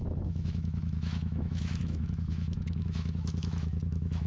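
Side-by-side UTV engine running steadily in swamp mud, with irregular scraping and clattering noises over it.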